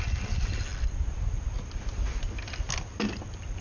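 Handling noise and low rumble on a body-worn action camera while a fish is played on a rod, with a light rustling hiss in the first second. Two sharp clicks come about three seconds in, the second a louder knock.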